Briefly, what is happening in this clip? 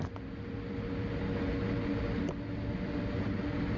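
Cabin noise of a Boeing 787-8 taxiing onto the runway, heard from a window seat beside the wing: a steady rumble of its Rolls-Royce Trent 1000 engines with a whining hum at two pitches.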